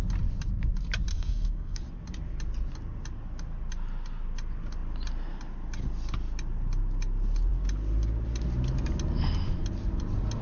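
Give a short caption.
The 2022 Mercedes-Benz GLE 350's 2.0-litre turbocharged inline-four, heard from inside the cabin under acceleration.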